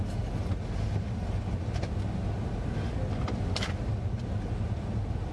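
A steady low rumble of a motor vehicle running, with a few faint clicks.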